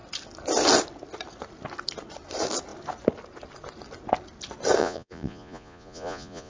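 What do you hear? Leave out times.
A person eating spicy snail noodles.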